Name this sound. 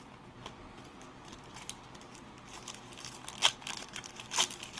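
card pack wrapper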